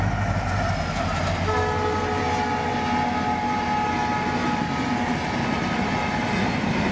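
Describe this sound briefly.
Passenger train of LHB coaches passing at speed. The locomotive comes up and goes by.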